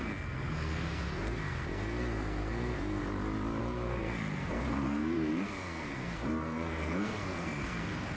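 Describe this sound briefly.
2020 Kawasaki KX250 dirt bike's four-stroke single-cylinder engine heard from an onboard camera, revving up and down over and over as the throttle is opened and closed and the gears are changed.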